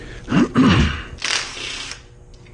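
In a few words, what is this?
impact driver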